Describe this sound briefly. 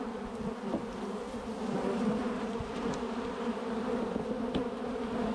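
Many honey bees flying around an opened hive, buzzing in a steady hum.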